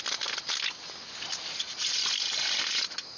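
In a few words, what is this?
sleeping bag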